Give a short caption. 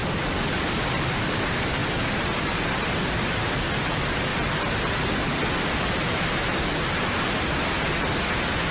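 Steady rushing noise of a model A-10's twin 70mm electric ducted fans and the airflow in flight, picked up by the onboard FPV camera's microphone and carried over the analog video link. It stays at an even level throughout, with faint high steady tones in the hiss.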